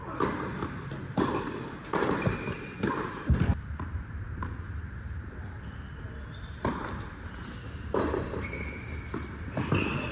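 Tennis balls being struck and bouncing: a sharp pop every second or so, unevenly spaced, with a few short high squeaks between them.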